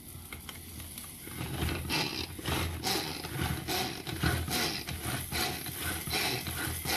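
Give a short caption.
Hand-pulled cord food chopper cutting serrano chiles, cilantro and onion.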